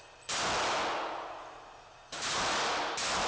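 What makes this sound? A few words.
pistol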